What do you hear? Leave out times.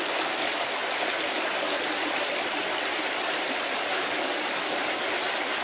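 Brook water running steadily, an even rushing hiss.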